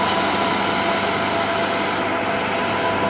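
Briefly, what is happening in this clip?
Road-rail tram-track cleaning truck with its suction blower running.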